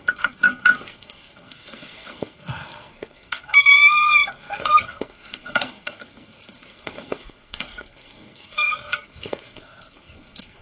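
Scattered small metal clicks and scrapes of a hand tool on a broken electric water pump. A high-pitched animal cry cuts in twice: one lasting under a second, about three and a half seconds in, and a shorter one about eight and a half seconds in.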